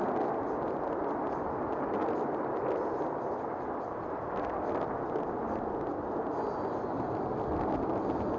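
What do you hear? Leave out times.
Rockwell B-1B Lancer's four General Electric F101 turbofans at takeoff power: a loud, rough, crackling roar.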